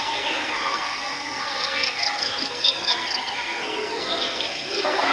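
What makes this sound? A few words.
insect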